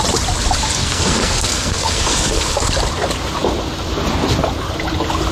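Water splashing and trickling as a wet fishing net is hauled by hand over the side of a boat, with scattered light clicks and knocks.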